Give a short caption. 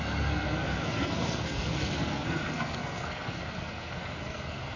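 John Deere 6150R tractor's six-cylinder diesel engine running as the tractor drives around.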